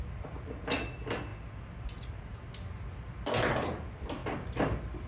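Metal hand tools clinking against each other: a few scattered light clicks and one loud, ringing clank about three and a half seconds in.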